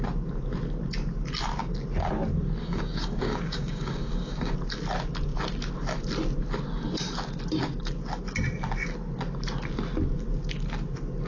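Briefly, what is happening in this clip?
Close-miked eating of breakfast food: irregular biting, crunching and chewing.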